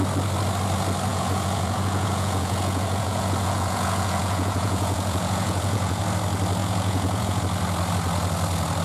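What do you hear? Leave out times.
The Avro Shackleton's four Rolls-Royce Griffon V12 piston engines are running steadily with the aircraft standing on the ground, their propellers turning. It is a loud, even, low drone with no change in pitch.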